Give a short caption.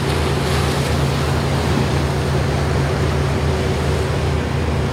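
Fireboat engine running with a steady low drone, under the noise of wind and choppy water rushing past the deck.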